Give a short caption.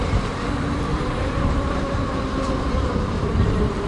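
Steady road rumble and wind noise while riding along a city street.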